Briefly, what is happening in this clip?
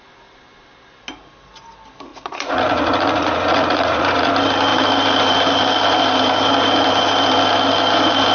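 Drill press spinning a wire cup brush, with a chisel held against the bristles to scrub off rust.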